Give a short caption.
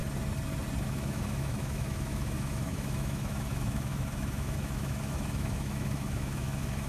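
Helicopter engine and rotor noise heard from inside the cabin in flight: a loud, steady drone with a low hum.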